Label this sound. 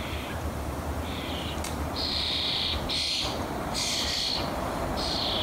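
bird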